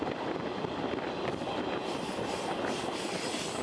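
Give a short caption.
Running noise of a moving passenger train, heard from a window of a stainless-steel Budd-Mafersa car.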